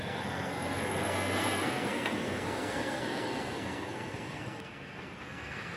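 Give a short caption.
Steady road traffic passing close by, heavy trucks among the cars.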